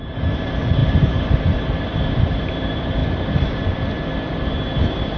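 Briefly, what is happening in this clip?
Class 66 diesel locomotive's EMD two-stroke V12 engine running with a low rumble as it hauls a train slowly into the station.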